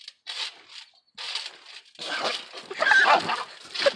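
Two people bouncing on a trampoline while gulping water from plastic bottles, with short noisy bursts about twice a second. From about two seconds in come louder gasping and sputtering sounds as water is forced back out.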